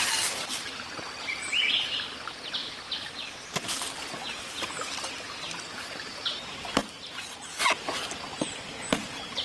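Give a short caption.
A large knife chopping into the husk of a green coconut.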